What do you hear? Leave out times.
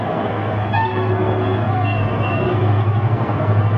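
EMD WDP4B diesel-electric locomotive, with its 16-cylinder two-stroke EMD 710 engine, passing at speed under load, with a steady low engine drone.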